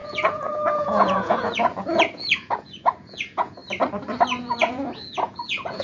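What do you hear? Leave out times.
A flock of Thai gamefowl chickens clucking.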